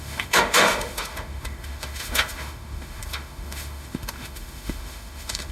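Aluminium stepladder clattering as it is lifted and handled, with two loud metallic clanks about half a second in. Lighter knocks and footsteps on a concrete walk follow as it is carried.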